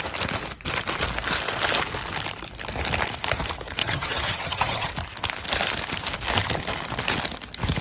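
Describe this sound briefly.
Paper burger wrapper crinkling and rustling as a wrapped burger is handled and unwrapped.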